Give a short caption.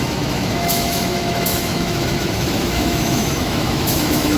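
A diesel-hauled passenger train approaches and runs through the station.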